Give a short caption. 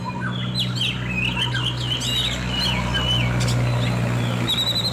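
Oriental magpie-robin singing a rapid, varied stream of chirps and whistled phrases with few pauses, over a faint low hum.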